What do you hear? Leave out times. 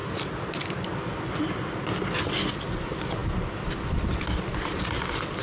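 Cardboard box and its packing being handled by hand: rustling with scattered light taps and clicks.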